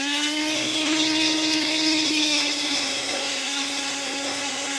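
Countertop blender motor running, pureeing grapes, almond flour and vegetables into a smooth gazpacho. It comes up to speed right at the start, then holds a steady whine over a churning rush.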